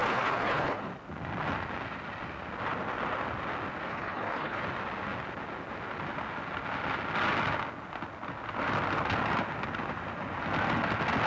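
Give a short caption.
Massive underwater rock-demolition explosion, some 1,375 tons of explosive lifting the channel's rock and water skyward.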